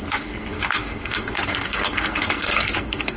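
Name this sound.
crinkling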